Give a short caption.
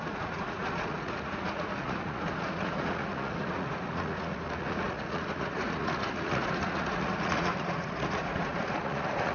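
Model railway trains running along the track: a steady whirr with scattered light clicks from the wheels and motors.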